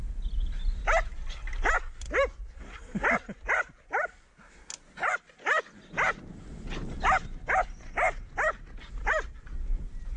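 Border collie barking in quick, repeated short barks, each falling slightly in pitch, in irregular runs with a brief pause midway.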